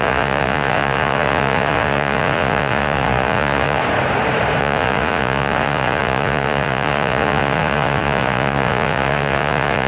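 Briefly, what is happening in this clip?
Tracked Claas Lexion 760 combine harvester running steadily while harvesting wheat.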